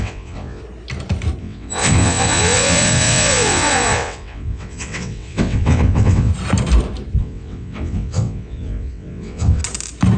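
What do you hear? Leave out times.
Small clicks, rattles and knocks of spade connectors and wires being worked off the terminals of a dishwasher heating element.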